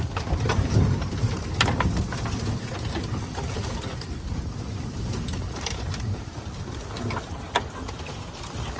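Small open-cab utility vehicle driving over rough grass: a low rumble with scattered rattles and knocks from the body over bumps, getting quieter near the end.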